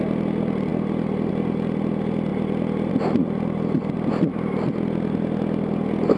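Yamaha R1 inline-four engine running steadily at low revs, idling and then pulling the bike gently through a turn, with a few light clicks about halfway through.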